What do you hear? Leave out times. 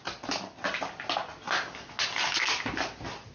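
Rottweiler chewing and mouthing a crumpled plastic bottle: irregular bursts of plastic crinkling and crackling.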